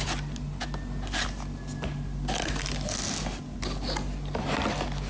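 Paper, cardboard and plastic wrap rustling and crinkling as the packaging of a boxed radio is handled, in short scattered bursts with a longer rustle about three seconds in and a sharp tap near the end.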